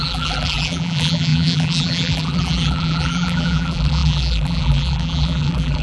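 Many birds calling and chattering at a crowded roost of waterbirds, with a few wavering whistled calls, over a steady low hum.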